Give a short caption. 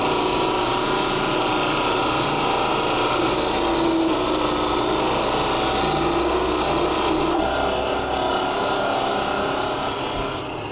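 Unimat SL-1000 micro lathe, belt-driven by a 150-watt DC motor at about 2100 rpm, taking a half-millimetre cut on a metal bar.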